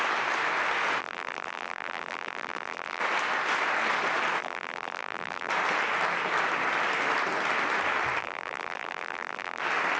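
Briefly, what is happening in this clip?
Long, steady applause from a seated audience.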